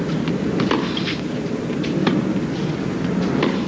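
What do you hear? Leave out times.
Tennis stadium crowd murmuring between points, with scattered sharp taps and claps at irregular spacing.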